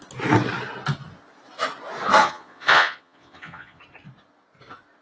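Computer keyboard keys and mouse buttons clicking at a desk: about six separate taps over three and a half seconds, the loudest about three seconds in, then a few faint ticks.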